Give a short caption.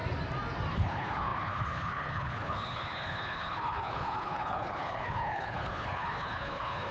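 Busy volleyball hall: volleyballs being hit and bouncing on the floor, against a steady babble of many overlapping voices from players and spectators across several courts.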